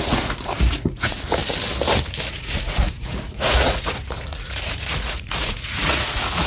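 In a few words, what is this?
foil insulation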